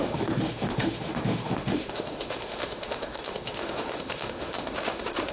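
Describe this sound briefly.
Masa being ground on a stone metate with the hand stone.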